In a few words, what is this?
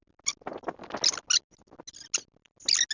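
parts handling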